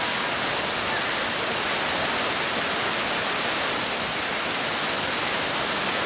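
Steady roar of a waterfall, water pouring over rock ledges close by.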